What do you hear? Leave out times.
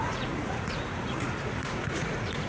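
Outdoor ambience.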